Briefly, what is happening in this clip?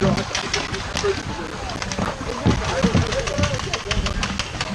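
Paintball players moving up under fire: scattered sharp snaps of paintball markers and knocks of gear and footfalls.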